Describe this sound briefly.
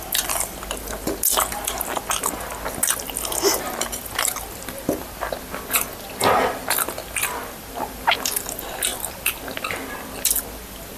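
Close-miked chewing and biting of food from a spicy bone-marrow meal, with many small wet mouth clicks and crunches.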